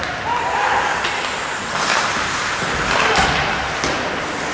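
Live ice hockey play: skates scraping on the ice and sticks on the puck, with sharp knocks about two and three and a half seconds in, the later one the loudest, and a brief call from a player early on.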